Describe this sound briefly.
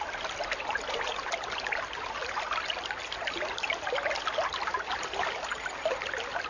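A fountain spout pouring a steady stream of water into a swimming pool, splashing continuously on the surface.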